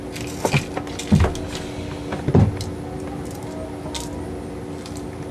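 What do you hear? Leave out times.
Knocks and clicks from trimming a bar of soap with a small hand tool over a plastic-covered surface: a few sharp ones.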